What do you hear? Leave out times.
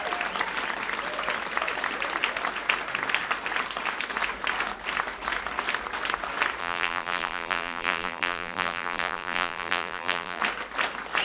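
Concert audience applauding.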